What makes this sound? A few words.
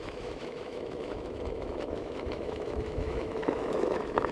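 vehicle motor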